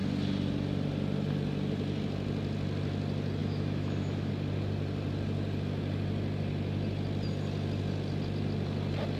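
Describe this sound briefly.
A steady low mechanical hum of several layered pitches, like a machine or engine running without change.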